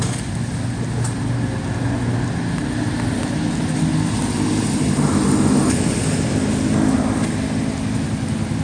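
Road traffic: the steady low rumble of vehicle engines running nearby, swelling a little midway, with one faint click about a second in.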